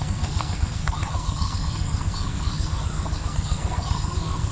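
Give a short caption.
A steady low rumble of wind buffeting the microphone, with a bird chirping over it in quick repeated runs of short notes.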